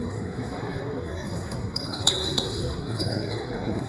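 Murmur in a large gym, with a few short high squeaks of sneakers on the hardwood court about two seconds in.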